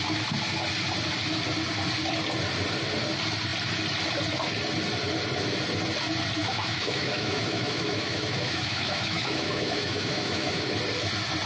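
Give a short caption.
Bathroom sink faucet running steadily while hands scoop and splash the water onto a face, with small splashes now and then: a cool-water rinse to wash off face cleanser.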